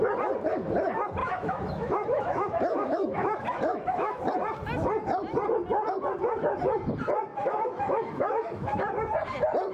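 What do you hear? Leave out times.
Dogs barking and yipping continuously, many voices overlapping with no break.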